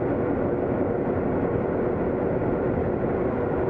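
Sendai Subway Namboku Line 1000 series train running between stations, heard from inside the car: a steady rumble of wheels on rail. Near the end, two faint whining tones come in and fall slightly in pitch.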